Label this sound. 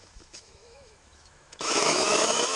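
chainsaw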